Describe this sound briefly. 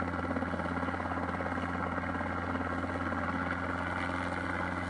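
Light helicopter hovering low overhead with its rotor beating and engine running steadily.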